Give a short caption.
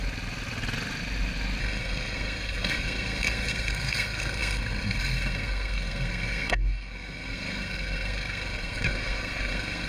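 Dirt bike engine running steadily while the bike is ridden along a rough singletrack trail. It is broken by a few loud, sharp knocks and clatters.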